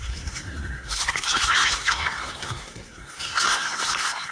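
Small RC crawler truck driving over rough, wet or loose ground, with two bursts of crackling, splashy noise from its tyres and drivetrain, about a second in and near the end.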